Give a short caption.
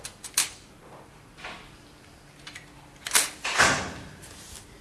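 A few sharp clicks and knocks as a computer keyboard and things on an office desk are handled.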